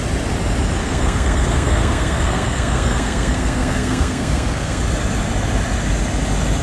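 Steady low rumble with an even hiss above it, unbroken outdoor noise.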